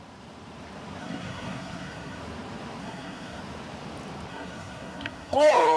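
A steady rush of noise from surf and wind, then about five and a half seconds in two men let out a loud, drawn-out 'ahh!' of satisfaction after downing a shot of soju, the burn of the alcohol drawing the cry.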